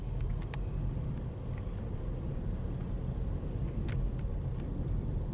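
Steady low rumble of engine and road noise heard inside a car's cabin as it drives slowly in traffic, with a couple of faint clicks.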